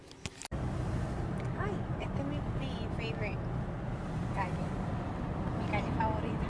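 A few light clicks in a quiet car cabin, then, about half a second in, the steady rumble of road and engine noise heard from inside a moving car, with faint voices over it.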